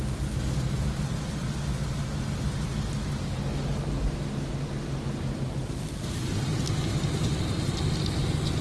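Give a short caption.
Steady drone of a car's engine and tyres on a wet road, heard from inside the cabin with rain on the car.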